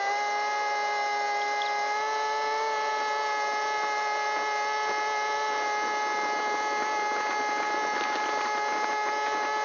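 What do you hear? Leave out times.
Long-tail boat engine running steadily, sped up by the time lapse so it sounds as a high, drill-like whine.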